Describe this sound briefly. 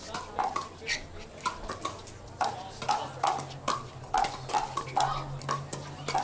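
Pickleball paddles hitting a plastic ball back and forth in a long rally.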